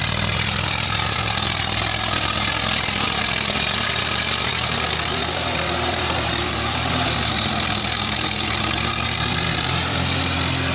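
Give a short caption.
Swaraj 744 tractor's three-cylinder diesel engine running steadily under load, pulling a rotavator through a flooded paddy field.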